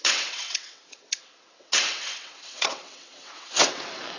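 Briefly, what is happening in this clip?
Black-powder model cannons firing: a string of sharp shots, about seven, each ringing on in the hall.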